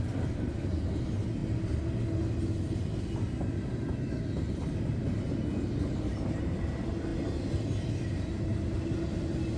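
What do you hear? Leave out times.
Intermodal freight train's well cars, loaded with trailers and double-stack containers, rolling past in a continuous rumble of steel wheels on rail.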